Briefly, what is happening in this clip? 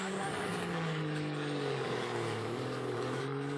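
2011 Dodge pickup's diesel engine run hard at steady high revs while dragging a weight sled.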